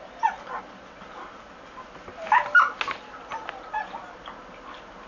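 Alaskan Malamute whining in short, high whimpers: a couple near the start, the loudest pair about two and a half to three seconds in, then a few faint ones.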